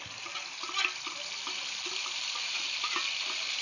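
Ginger-garlic and tomato-onion paste sizzling in hot oil in a steel kadhai, the sizzle swelling about a second in and then holding steady. Light taps and scrapes of a steel spoon on the bowl and pan run through it.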